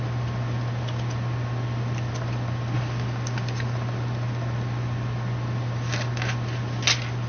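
Light clicks and taps from a tempered glass screen protector being handled, a few faint ones at first, then a quick cluster with the loudest tap near the end, over a steady low hum.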